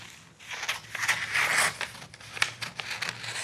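Large shears cutting through brown kraft pattern paper, the paper crinkling and rustling with small snips, starting about half a second in.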